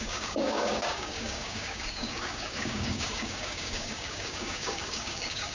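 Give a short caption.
Outdoor ambience with short bird chirps now and then and the clatter of serving food.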